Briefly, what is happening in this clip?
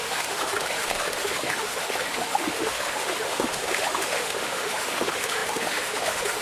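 Steady flowing, trickling water with an even, thin hiss and no deep rumble.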